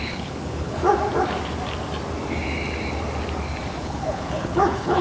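A dog barking, two short barks: one about a second in and another near the end.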